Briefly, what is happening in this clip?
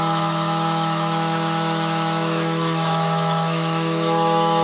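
Echo SRM-225 string trimmer's small two-stroke engine running at a steady speed, warming up after a cold start.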